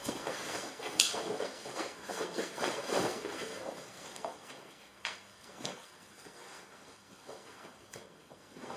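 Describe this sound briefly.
Fox chest waders rustling and flapping as they are stepped into and pulled up.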